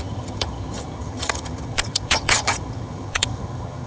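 Hands handling a ring light's plastic phone holder: a scatter of short sharp clicks and taps, bunched together around the middle.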